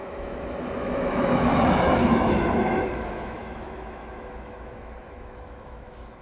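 A diesel locomotive running light along the track, with engine and wheel noise swelling as it approaches and passes. It is loudest about one and a half to two and a half seconds in, then drops away and fades. A steady high tone starts near the end.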